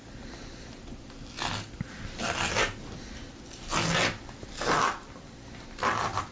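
Tear strip being ripped along the edge of a large cardboard mailer, in five short pulls about a second apart.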